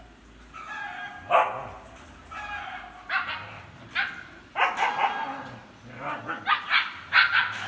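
Huskies barking and yipping, with whining, wavering calls between the barks. The barks come quicker and louder in a fast run over the last few seconds.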